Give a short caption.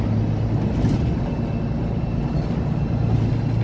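A city bus's engine running while the bus drives along, with a steady low rumble.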